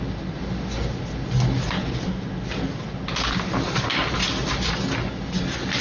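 Scattered light clicks and taps, with a quick cluster of them about three to four seconds in, over a faint steady hum.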